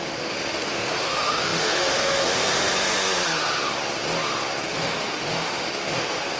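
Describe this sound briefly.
Troy-Bilt TB70SS two-stroke string trimmer engine running soon after a cold start.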